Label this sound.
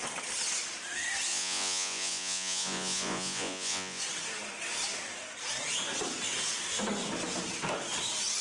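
RC truck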